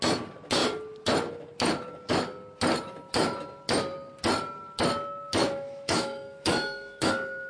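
Steady hammer blows, about two a second, on an aluminum hard drive platter clamped in a steel bench vise. Each blow rings with a metallic tone that creeps slightly higher as the platter is crushed.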